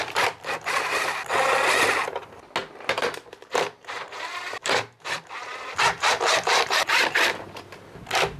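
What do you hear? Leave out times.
Ryobi cordless drill-driver whirring in short runs as it backs out small Phillips screws from a sheet-metal backing plate, with clicks and rattles of the screws and metal case between runs.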